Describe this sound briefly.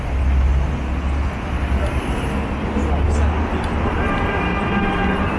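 City street ambience: car traffic running steadily along a busy avenue with a deep, continuous rumble, and passersby talking nearby.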